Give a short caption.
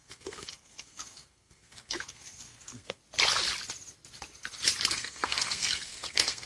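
Hands splashing and sloshing through shallow, muddy stream water in irregular bursts.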